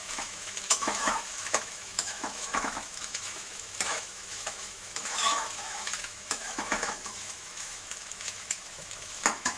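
Metal spatula stirring and scraping a grated potato and egg mixture in a non-stick kadai, with irregular clicks and scrapes against the pan over a steady frying sizzle.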